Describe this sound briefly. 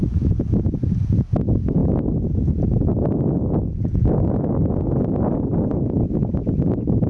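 Wind buffeting the microphone outdoors: a loud, steady, low rushing noise with no clear pitch.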